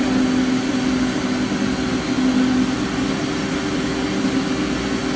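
Electric hair clippers buzzing steadily in a steady hum while shaving a head down for a basic-training haircut.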